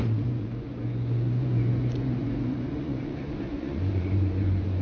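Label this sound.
machine hum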